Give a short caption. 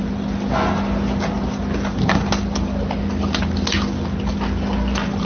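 Two people eating chicken curry, rice and puri with their hands: chewing and wet mouth clicks, many short clicks scattered throughout, over a steady low hum.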